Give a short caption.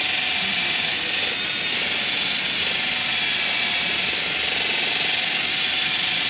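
Cordless drill spinning a wire wheel brush against the rusty inner hub bore of a steering knuckle, scouring the rust off in one steady, continuous whir.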